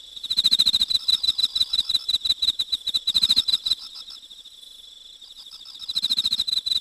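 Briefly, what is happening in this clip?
Crickets chirping: a steady high trill.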